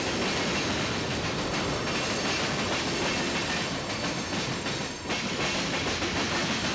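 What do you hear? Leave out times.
Freight train of covered hoppers and tank cars rolling past close by, steel wheels clattering over the rails. Loud and continuous.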